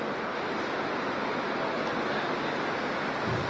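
Steady, even rushing hiss of background noise, with a brief low rumble near the end.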